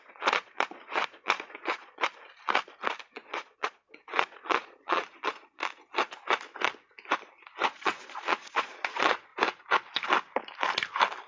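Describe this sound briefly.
Shaved ice dusted with matcha powder crunching as it is chewed in big mouthfuls.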